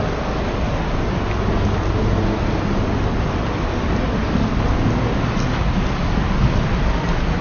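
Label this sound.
ambient noise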